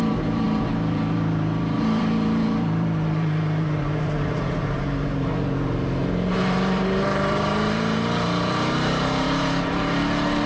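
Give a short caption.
Camaro Z/28.R race car's 7.0-litre LS7 V8 heard from inside the cockpit on track, its revs rising and falling again and again as the car accelerates and slows through the corners.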